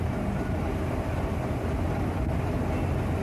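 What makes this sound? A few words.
truck engine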